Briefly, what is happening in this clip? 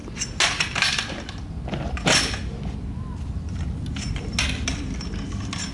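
Flag fountain's sectional poles being folded apart and packed into their carry bag.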